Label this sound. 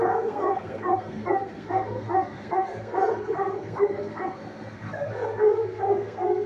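dog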